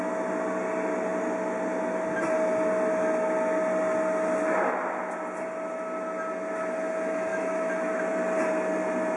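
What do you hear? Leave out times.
Haas HL-2 CNC lathe running with a steady hum.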